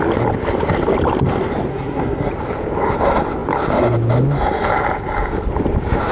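Inflatable rowing boat being rowed: oars splashing through the water and knocking in their oarlocks, with a few sharp knocks.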